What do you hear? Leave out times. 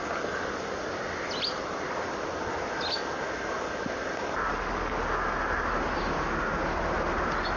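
Outdoor bird calls.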